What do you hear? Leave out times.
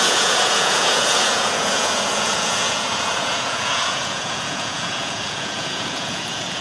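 Boeing 787-8 jet engines at takeoff power.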